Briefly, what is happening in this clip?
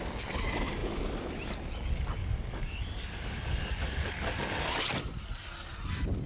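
Electric RC monster truck motor whining, rising and falling in pitch as it is throttled over the dirt.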